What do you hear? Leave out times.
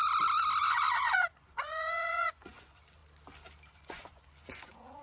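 Backyard hens clucking and calling.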